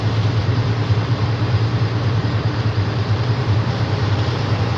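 Leyland Titan PD2 double-decker's six-cylinder diesel engine running with a steady low drone and rattle, heard inside the lower saloon.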